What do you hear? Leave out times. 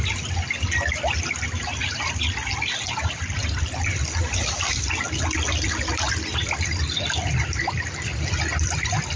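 Stream water trickling steadily, under a low, uneven rumble with scattered small clicks.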